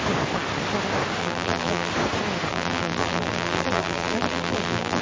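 FM radio tuned to a weak or empty frequency: loud, steady static hiss, with faint traces of a broadcast voice showing through underneath.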